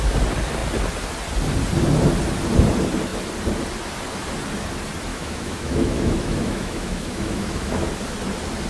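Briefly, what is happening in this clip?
Heavy rain falling steadily.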